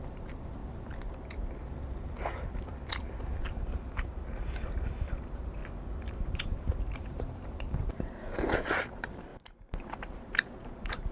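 Close-miked eating of glass noodles in a thick spicy sauce: several wet slurps, the loudest about eight and a half seconds in and at the end, with chewing and light clicks of chopsticks on a bowl. A steady low air-conditioner hum runs underneath.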